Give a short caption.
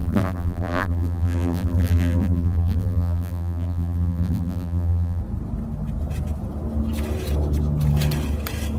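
Metal wrench and rubber serpentine belt being worked over an engine's pulleys and tensioner, giving a few scattered clicks and knocks. A low, wavering hum runs under it.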